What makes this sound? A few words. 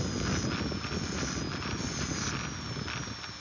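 rotary tool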